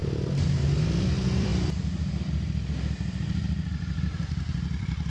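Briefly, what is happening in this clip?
Classic racing motorcycle engines. First a bike runs through the paddock.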